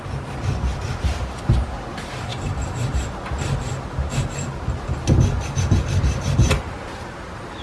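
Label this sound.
file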